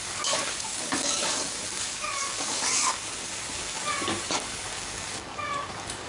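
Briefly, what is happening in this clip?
Rice and masoor dal being stirred into fried vegetables in a hot metal karai with a flat metal spatula.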